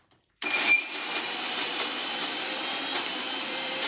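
Kitchen mixer grinder (mixie) running with its small jar, grinding homemade paneer into a paste. It starts abruptly about half a second in with a brief peak, then runs steadily with a high whine.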